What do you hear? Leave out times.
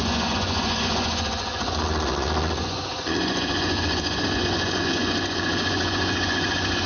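Milling machine with an end mill side-cutting the face of a welded steel bracket: a steady, loud cutting noise with a fast, even chatter.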